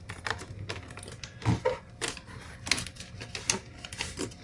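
A sheet of origami paper being folded and creased by hand: faint, irregular crinkles and small clicks of paper and fingertips.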